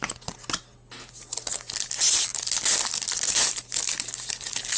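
Foil wrapper of a 2018-19 Upper Deck Trilogy hockey card pack crinkling as it is handled and torn open, with a few light clicks near the start.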